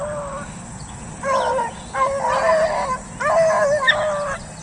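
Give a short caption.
Beagles baying as they run a rabbit's track. The bays come in bouts.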